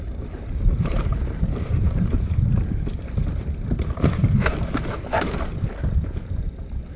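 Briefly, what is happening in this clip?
A mountain bike rolling fast over a dirt forest trail: a constant low tyre-and-wind rumble.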